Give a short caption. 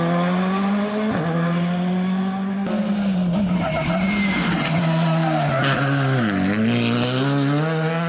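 Rally cars driven flat out through tight corners, one after another: engines revving high and dropping sharply through gear changes, with tyre squeal.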